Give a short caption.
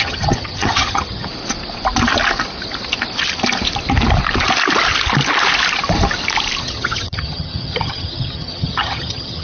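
Shallow pond water splashing and sloshing as a homemade lift net is hauled up and dragged through the water, with water pouring off the mesh.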